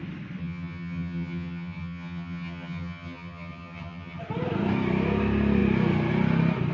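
Motorcycle engine running as it passes on the street, getting clearly louder about four and a half seconds in.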